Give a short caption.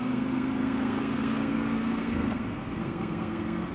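Triumph Scrambler 1200's parallel-twin engine under way.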